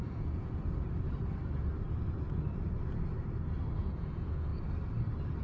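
Steady low rumble of a car travelling at speed, a mix of road and wind noise.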